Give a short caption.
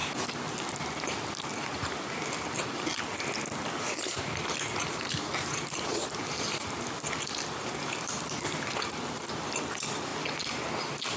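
Close-up chewing and biting of crispy deep-fried pork knuckle, with scattered sharp crunches of the fried skin and wet mouth sounds.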